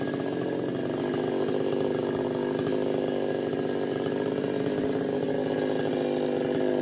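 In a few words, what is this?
chainsaw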